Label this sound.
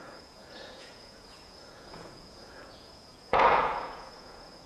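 bang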